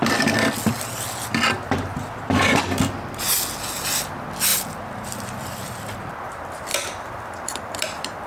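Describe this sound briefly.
Repeated hissing spray bursts, most of them short.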